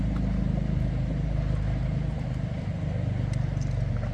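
A small motorcycle engine running steadily at idle, with an even, unchanging pitch.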